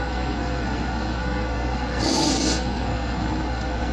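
A crying woman sniffs once, sharply through the nose, about two seconds in, over a steady background hum.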